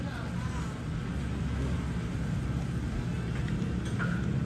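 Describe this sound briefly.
A steady low background rumble with a faint hum, with faint voices now and then.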